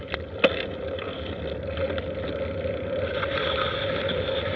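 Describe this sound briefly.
Steady rumble of wind and motion noise on a moving action camera's microphone.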